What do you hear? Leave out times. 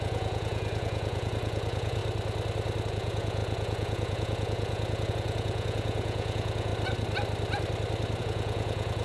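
Polaris Sportsman 850 XP ATV's twin-cylinder engine idling steadily while the machine stands still, with a low, even hum.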